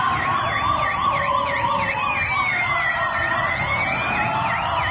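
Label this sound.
siren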